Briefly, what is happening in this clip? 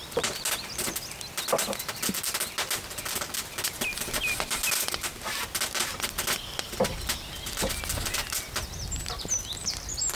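Kindling fire of split wood and shavings burning in an iron fire bowl, crackling with frequent irregular sharp pops.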